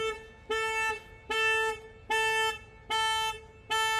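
Cupra Formentor's anti-theft alarm going off after the door is opened from the inside handle, sounding in short, steady-pitched blasts about every 0.8 s.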